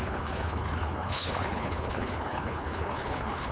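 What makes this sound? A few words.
wind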